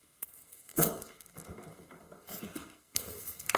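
A glued wooden tenon fitted into its mortise in a bench seat: a single wood-on-wood knock about half a second in, followed by faint handling sounds of the parts.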